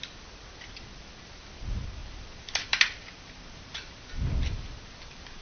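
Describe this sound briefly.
Sharp plastic clicks and snaps as a plastic spudger pries along the seam of a Samsung TV remote's case, unclipping its plastic tabs, with a few dull bumps from handling the remote.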